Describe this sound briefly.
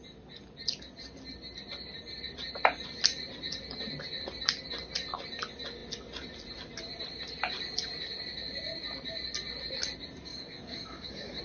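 Close-miked eating sounds: sharp mouth clicks and smacks, scattered irregularly, as rice and fried fish are eaten by hand. A steady high-pitched whine runs underneath.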